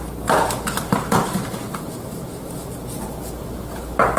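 Hands working seasoning into raw chicken thighs in a metal baking pan: quiet handling with a few sharp taps and clicks, two in the first second or so and a quick run of them near the end.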